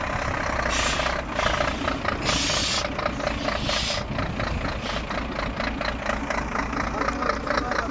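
Scania truck's diesel engine idling with a fast, even clatter, and several short hisses of air from its air system, the loudest about one and two and a half seconds in.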